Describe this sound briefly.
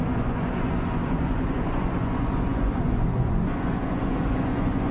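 Bus engine running steadily, heard from inside the cab.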